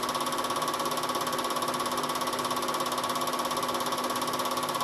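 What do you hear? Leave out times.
A cine film projector's mechanism running with a steady whir and fine rapid chatter, holding one pitch throughout. It is the sound of the film being projected, not of the excavator on screen.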